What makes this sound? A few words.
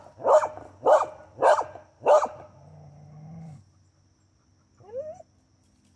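dog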